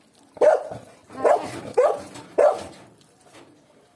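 A dog barking four times in quick succession, loud, over about two seconds starting about half a second in.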